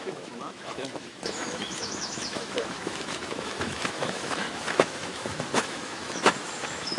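Outdoor training-pitch ambience. Faint distant voices and the footfalls of players jogging on grass are heard, with a few sharp thuds in the second half. A bird chirps a quick run of high notes about one and a half seconds in and again near the end.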